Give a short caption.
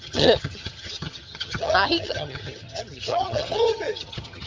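Several people's voices talking and calling out over an outdoor pickup basketball game, with scattered short knocks and thuds from play on the court.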